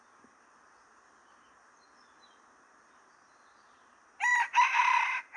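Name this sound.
rooster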